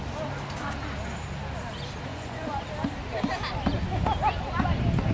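A couple of last hand-drum strokes in the first half-second, then people's voices talking and chattering from about two seconds in.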